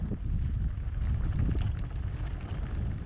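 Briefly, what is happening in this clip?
Wind buffeting the microphone of a camera on a moving mountain bike, a heavy rumble, over the crunch of tyres on a loose gravel and stone track with many scattered clicks and rattles.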